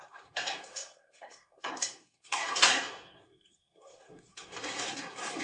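Domestic sewing machine stopped while the cloth is set under the needle: a few short rustles and clicks of cloth and machine parts. Near the end the machine starts stitching again with a steady running sound.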